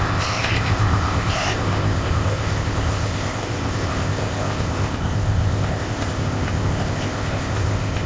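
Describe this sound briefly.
Heavy diesel engine of earth-moving machinery running steadily with a deep drone.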